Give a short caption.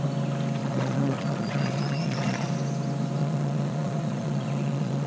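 Steady hum of an electric boat motor running.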